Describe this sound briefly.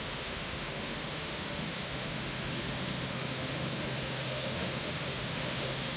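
Oasis XP in-bay automatic car wash spraying a vehicle: a steady hiss of water jets hitting the body, with a low pump hum underneath.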